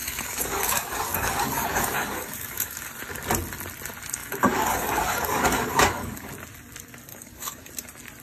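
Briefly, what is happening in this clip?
Beaten eggs frying in a nonstick pan, a steady sizzle, with several louder spells.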